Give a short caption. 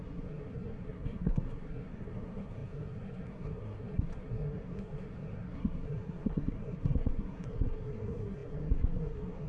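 Tractor running steadily while driving a hay tedder, with a constant droning tone and irregular sharp knocks and rattles.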